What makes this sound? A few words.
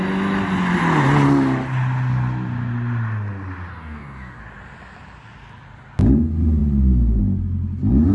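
car exhaust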